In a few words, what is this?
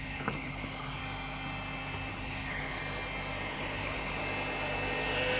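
charger fan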